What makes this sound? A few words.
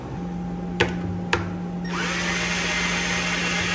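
cordless drill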